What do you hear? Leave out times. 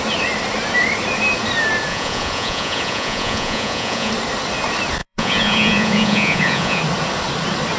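Countryside ambience: distant small birds chirping and trilling on and off over a steady hiss.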